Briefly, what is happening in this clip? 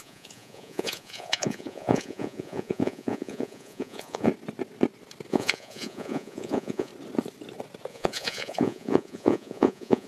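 A person biting into and chewing a dry, crumbly shortbread slab spread with paste: crisp crunching and crackling, coming in runs with short pauses.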